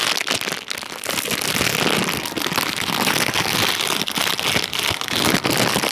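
Clear plastic packaging crinkling and crackling as it is handled close to the microphone, a dense run of small clicks, loudest just after the start and again near the end.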